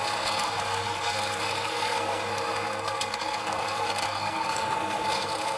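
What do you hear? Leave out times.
Miniature ride-on park train running along its narrow-gauge track: a steady mechanical drone with a constant whine from the drive, and scattered faint clicks from the wheels on the rails.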